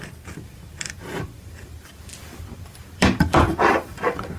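A wooden 4x4 post being turned and clamped back into a folding workbench: faint handling sounds, then a cluster of sharp knocks of wood and the bench's clamp about three seconds in.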